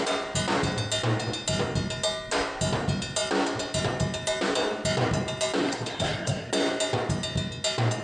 Palacio de Gobierno, Cienfuegos, Cuba - Percussionist practicing in open courtyard upstairs
A fantastic percussionist practicing in the open-air courtyard upstairs in the Palacio de Gobierno.